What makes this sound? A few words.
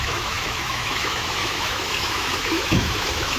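water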